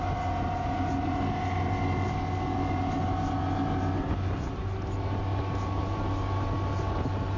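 Twin outboard engines running at high speed as a boat planes across open water: a steady low drone with a higher whine over it, mixed with rushing water and wind.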